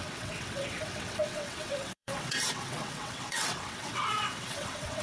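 Beef and bitter gourd sizzling in a hot wok as they are stir-fried. A metal ladle scrapes sharply against the wok twice about halfway through. The sound cuts out for an instant about two seconds in.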